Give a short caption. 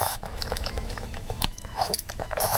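Close-miked noodle eating: noodles slurped from wooden chopsticks in repeated short bursts, with wet chewing and sharp clicks and scrapes of the chopsticks in the bowl.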